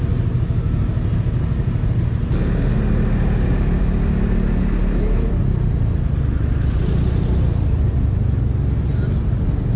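Suzuki Skydrive Sport scooter's small single-cylinder engine idling, then pulling away about two seconds in and running at low speed.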